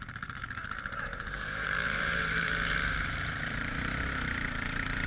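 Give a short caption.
Off-road vehicle's engine running while riding across sand, picked up by a helmet-mounted camera.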